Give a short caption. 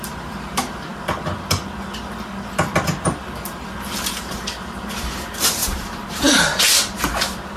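Scattered light clicks, taps and knocks of cables and plastic fittings being handled on a desk while a ring light's power cord is plugged in, over a faint steady low hum.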